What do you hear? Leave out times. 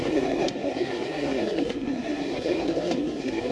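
Train running along the track: a steady rumble of wheels on rail, broken by irregular clicks of rail joints.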